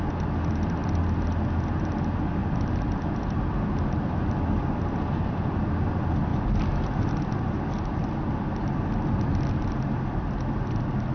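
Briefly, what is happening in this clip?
Car interior noise while driving.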